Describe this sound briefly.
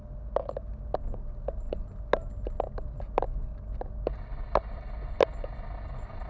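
Car interior noise on a rough, potholed road: a steady low rumble of engine and tyres with frequent sharp knocks and rattles as the car goes over the bumps.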